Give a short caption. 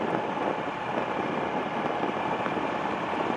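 Buell XB9SX's air-cooled V-twin running under way, mostly covered by a steady rush of wind and road noise on a handlebar-mounted camera microphone.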